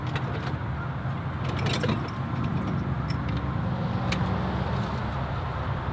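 A steady low rumble of idling vehicles. Scattered clicks and a short clatter about one and a half seconds in come from items being rummaged in a semi truck's side storage compartment.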